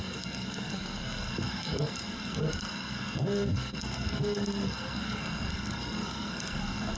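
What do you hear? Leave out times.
Underwater sound picked up by an action camera in its waterproof housing on the seabed.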